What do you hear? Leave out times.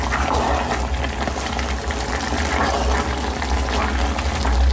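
Mutton and onions sizzling and bubbling in their juices in an open aluminium pressure cooker on high heat, being browned, with a wooden spatula stirring and scraping against the pot now and then. A steady low hum runs underneath.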